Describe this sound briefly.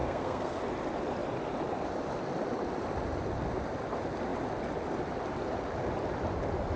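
Steady rush of river water flowing over rocks, an even, unbroken sound.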